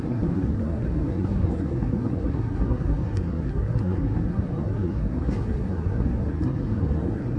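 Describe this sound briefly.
Steady cabin noise of an Airbus A321 on final approach with landing gear and flaps extended: airflow rumble and its IAE V2533-A5 engines running, with a faint steady hum under it.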